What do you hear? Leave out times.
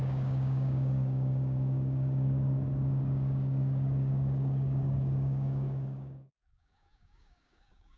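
Boat motor running steadily at constant speed, with wind and water noise over it.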